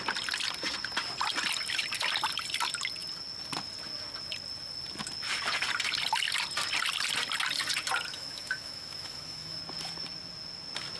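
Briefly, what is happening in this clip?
Hands washing vegetables and eggs in a metal basin of water: several bursts of splashing and swishing, with dripping and trickling between them.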